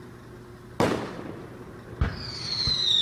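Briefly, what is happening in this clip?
Fireworks display.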